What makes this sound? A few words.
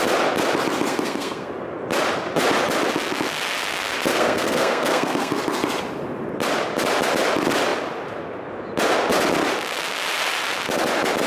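firework cake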